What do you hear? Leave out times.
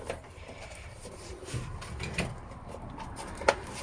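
Hand-handling knocks and clatters on a workbench as a hard plastic vernier caliper case is set down and opened.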